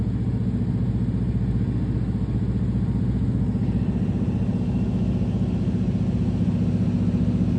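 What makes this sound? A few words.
airplane engine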